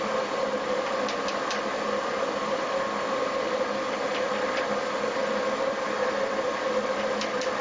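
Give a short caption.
Klopp metal shaper running and taking cuts, its drive giving a steady mechanical hum, with a few sharp clicks along the way.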